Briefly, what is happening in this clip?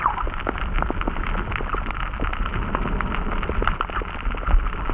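Underwater sound picked up by a GoPro in its housing: a muffled, steady water hiss full of fine crackling clicks.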